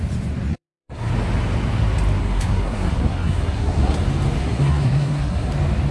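Steady low rumble of road traffic, broken by a moment of dead silence about half a second in. A low steady hum joins for the last two seconds.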